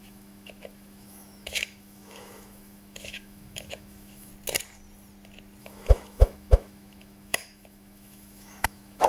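Small tools and phone parts handled on a workbench during a smartphone screen replacement: scattered light clicks and taps, with three louder knocks about six to seven seconds in. A steady low hum runs underneath.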